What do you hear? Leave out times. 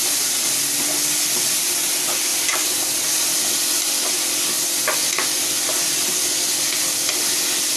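Chopped bottle gourd and onion masala sizzling in hot oil in an aluminium pressure cooker, a steady hiss throughout. A plastic spoon stirs the pieces, with a few light knocks against the pot.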